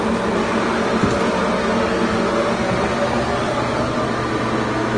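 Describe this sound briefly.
Steady low hum with a hiss over it: the room's background noise, unchanging.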